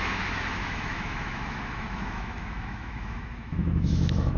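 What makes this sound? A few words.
train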